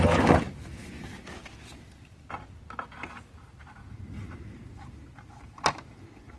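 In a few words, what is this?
handling noise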